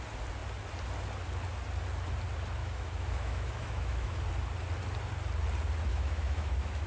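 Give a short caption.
River water rushing steadily past rocks, with wind rumbling on the microphone.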